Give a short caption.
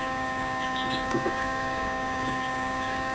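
Steady electrical hum of the incubator with several steady tones, with faint, muffled cheeps from a hatching Indian Runner/Khaki Campbell duckling inside the shell.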